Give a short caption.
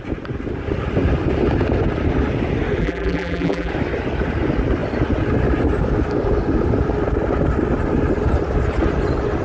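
Wind rushing over the microphone as the camera moves along a street, over a steady rumble of road and traffic noise, with a few brief louder swells.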